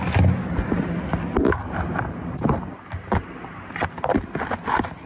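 Irregular clatter of objects being handled, a dozen or so sharp knocks and clicks at uneven intervals, some ringing briefly.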